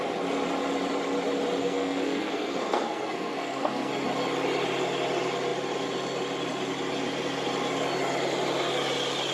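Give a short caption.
Upright vacuum cleaner running loud and steady as it is pushed over carpet, vacuuming up dead cockroaches, with a steady motor hum under the rush of air and small swells as the head moves.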